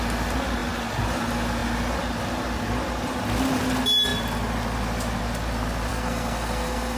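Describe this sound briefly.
Amphibious excavator's engine running steadily while it works, a constant hum.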